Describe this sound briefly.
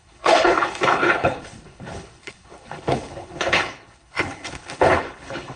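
Cardboard shoe boxes and paper being handled: irregular rustling, scraping and knocks as things are packed into a box and the boxes are moved.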